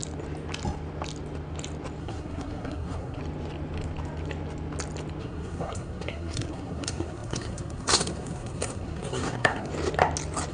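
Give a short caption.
Close-miked eating.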